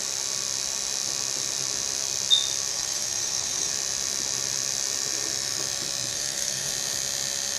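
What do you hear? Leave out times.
Coil tattoo machine buzzing steadily as it tattoos permanent eyeliner along the eyelid.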